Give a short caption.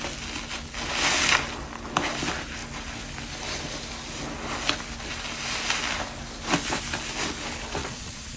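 Soap-soaked sponge squeezed and wrung by hand over a basin of sudsy water: wet squelching and crackling foam.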